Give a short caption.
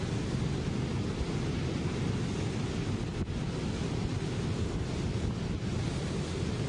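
Storm surf breaking and surging against a sloped concrete seawall, a continuous heavy wash of water. Strong wind buffets the microphone, adding a steady low rumble.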